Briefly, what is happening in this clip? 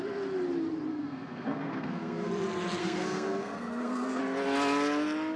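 Mercedes-AMG GT Black Series' twin-turbo V8 at speed on a race track.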